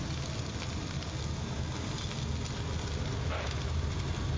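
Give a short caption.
Turbot steak sizzling in clarified butter on an electric grill's grate: a steady hiss over a constant low hum.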